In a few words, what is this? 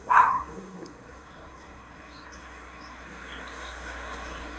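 animal call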